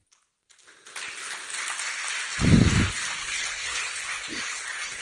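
Audience applauding, the clapping building up about half a second in and holding steady, with one short, louder low burst about halfway through.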